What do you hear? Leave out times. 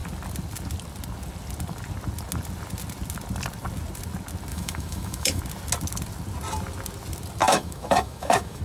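Metal pot lid and chopsticks clinking on a cooking pot over a wood fire.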